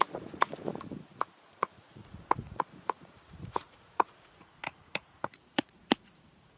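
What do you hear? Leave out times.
Repeated chopping blows of a blade into wood.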